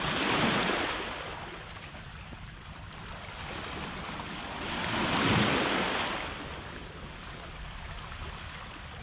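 Sea waves washing in against a rocky shore: two surges about five seconds apart, each swelling and then ebbing away over a few seconds.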